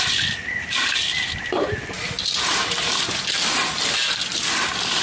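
Thin, crisp fried potato sticks being tossed and mixed by hand in a large aluminium bowl: dry rustling in repeated bursts, with one sharp knock about one and a half seconds in.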